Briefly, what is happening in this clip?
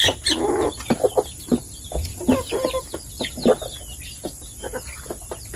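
Native chickens clucking softly now and then, in short scattered calls.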